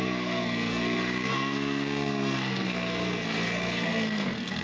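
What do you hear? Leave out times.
Fiat Panda 4x4 engine running on an off-road trail.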